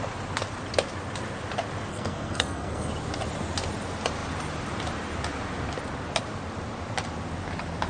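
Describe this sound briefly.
Iron-shod hooves of a heavy draught horse clopping irregularly on the road as it is led around the tram, with harness chains jingling, over steady traffic noise.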